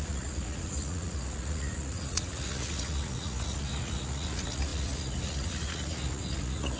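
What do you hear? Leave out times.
Outdoor ambience of insects chirring steadily over a low rumble, with a few faint ticks.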